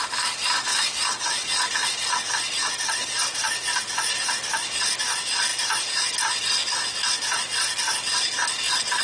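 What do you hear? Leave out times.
A small hand file scraping in rapid back-and-forth strokes across the steel cheek of a Wetterlings axe head, taking metal off to flatten the cheek; each stroke rasps with a high ringing tone.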